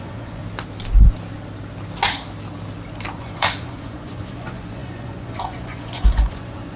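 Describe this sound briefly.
Plastic dome lids snapped onto two iced-coffee cups.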